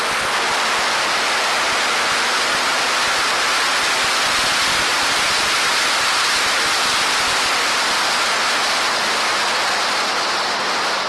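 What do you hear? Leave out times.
Loud, steady rushing of wind over a helmet camera's microphone at motorway speed.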